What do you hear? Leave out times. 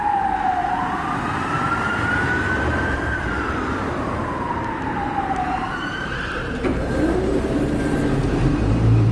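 Emergency vehicle siren on a slow wail.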